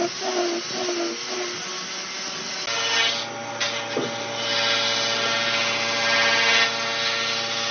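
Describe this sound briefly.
Power tool working wood.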